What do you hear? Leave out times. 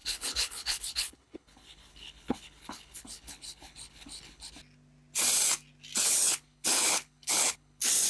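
Hand sanding of a painted steel can-opener handle: back-and-forth rubbing strokes in several short stretches, taking the paint back off the flat of the handle.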